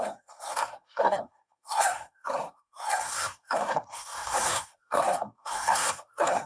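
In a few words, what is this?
hand plane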